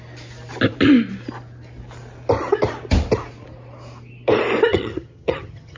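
A woman clears her throat about a second in, then coughs in two short fits of several coughs each. It is a chesty, congested cough from a cold she is sick with.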